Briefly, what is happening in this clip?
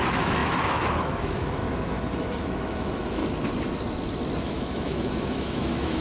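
Freight train of loaded stone hopper wagons rolling past on the rails below, a steady rumble.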